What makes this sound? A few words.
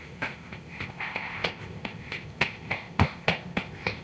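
hand patting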